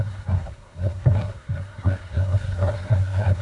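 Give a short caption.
Small waves slapping and lapping against the hull of a sea kayak as it is paddled through light chop, picked up through a camera mounted on the front deck.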